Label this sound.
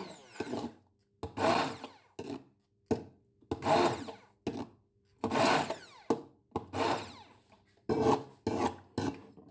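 immersion blender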